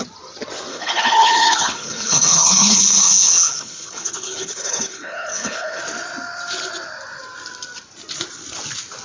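Miniature goat doe in labour bleating: two loud cries in the first four seconds, the second one louder and longer, then quieter. The cries come as she strains to deliver her kid.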